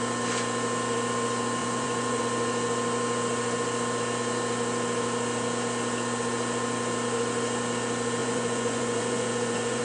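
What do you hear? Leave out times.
Steady machine hum with several even, unchanging tones, the background of a machine shop, with a few faint clicks. The hand-turned tap cutting threads makes no clear sound of its own.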